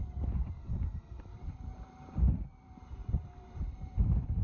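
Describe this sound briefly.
Wind buffeting the microphone on a boat at sea, over water splashing against the hull, in gusts that swell and fade.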